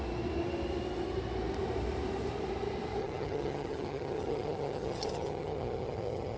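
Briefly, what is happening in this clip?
Hankyu Takarazuka Line train pulling away from the station, heard inside the car: the traction motor whine rises slowly in pitch as the train accelerates, over a steady low rumble from the running gear.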